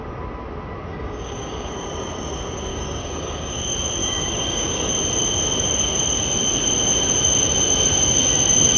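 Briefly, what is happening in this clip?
Tohoku Shinkansen train pulling in to the platform and braking, with a steady high-pitched two-tone squeal from its brakes and wheels.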